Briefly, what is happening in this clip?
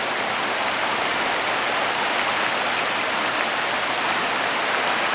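Muddy flash-flood runoff rushing over sandy ground and along a concrete street curb, a steady even rush of flowing water.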